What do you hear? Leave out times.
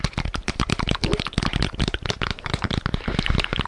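Close-miked ASMR triggers.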